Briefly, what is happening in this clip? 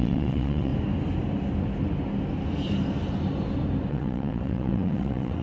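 Steady low rumble of a car running, heard from inside its cabin, easing slightly in level.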